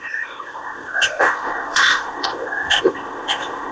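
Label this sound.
chopsticks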